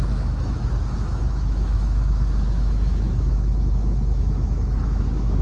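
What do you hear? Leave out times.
Steady low rumble of a boat's motor running on the water.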